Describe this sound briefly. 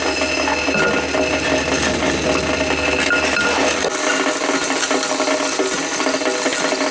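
Knife slicing garlic cloves on a wooden chopping board, a few sharp knocks over a steady hum.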